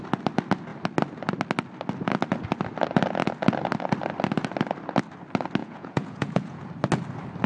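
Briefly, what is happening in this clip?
Fireworks display.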